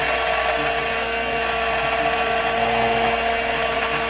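Immersion blender switched on and running steadily with an even motor whine in a glass measuring jug of matcha white-chocolate ganache mixture, emulsifying it so the fat and liquid don't separate.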